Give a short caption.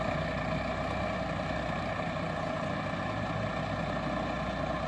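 Diesel engine of a MAN EfficientLine 2 tractor unit running steadily as the articulated truck reverses slowly onto a loading dock.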